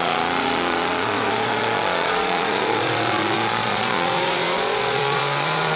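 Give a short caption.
A C6 Corvette Z06's 7.0-litre LS7 V8 with an aftermarket heads-and-cam package, making two full-throttle runs on a chassis dyno.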